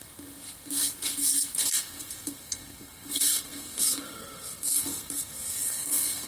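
Thin double-sided origami paper being folded and creased flat with the fingers: a few faint, brief crisp rustles and scrapes, the loudest about one and a half seconds in.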